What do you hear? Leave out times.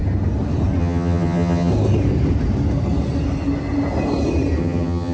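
Double-stack intermodal container train passing close by: steel wheels rumbling on the rails with a steady wheel squeal.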